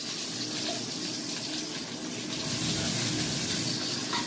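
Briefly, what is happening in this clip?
Ginger slices sizzling in hot sesame oil in a frying pan.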